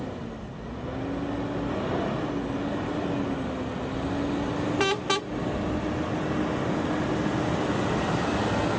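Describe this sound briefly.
2007 Scania R480 truck's diesel engine driving by, its note rising and falling with the revs and gear changes.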